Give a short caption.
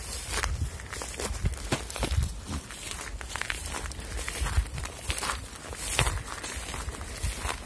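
Footsteps crunching on dry grass and stony ground, in an irregular series of short steps.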